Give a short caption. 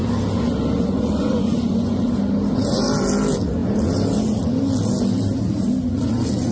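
A pack of Brisca F1 stock cars racing, their V8 engines running loud and continuous under hard throttle.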